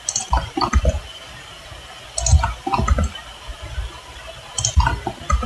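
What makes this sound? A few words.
computer mouse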